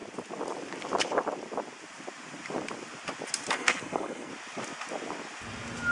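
Wind buffeting the microphone outdoors, with scattered light clicks and knocks.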